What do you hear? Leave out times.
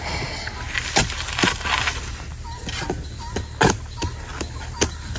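Irregular light knocks and clicks, about seven of them.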